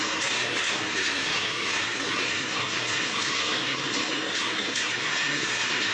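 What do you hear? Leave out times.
Freight train of covered goods wagons rolling steadily past on the adjacent track: continuous rumble and wheel-on-rail noise, with scattered clicks and clacks from the wheels.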